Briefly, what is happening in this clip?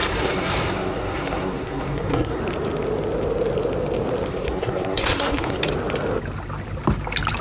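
Hands washing something in a shallow stream of running water: irregular splashes over a steady trickle.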